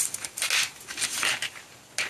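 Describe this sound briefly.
Shell of a large raw shrimp being split with a plastic deveining tool and peeled off by hand.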